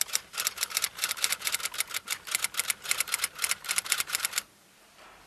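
Typewriter keys struck in quick, uneven runs of sharp clacks, stopping abruptly about four and a half seconds in.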